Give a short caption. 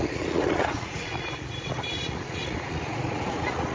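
Road traffic heard from a moving vehicle on a city street: a steady low rumble of engines and tyres, with other cars and motorbikes passing close by.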